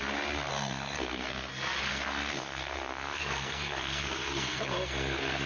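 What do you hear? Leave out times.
Radio-controlled helicopter flying aerobatics: a continuous hum from the rotor head and motor, its pitch wavering up and down as the blades load and unload through the manoeuvres.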